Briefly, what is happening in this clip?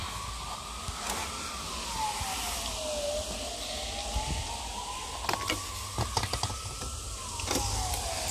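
A faint siren wailing.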